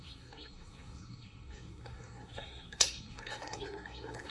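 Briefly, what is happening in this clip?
Small birds chirping over and over in short falling notes.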